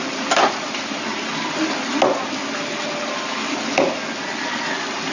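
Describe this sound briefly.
Cleaver chopping roast pork on a thick wooden chopping block.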